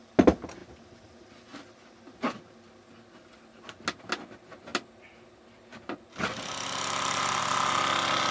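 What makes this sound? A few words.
drill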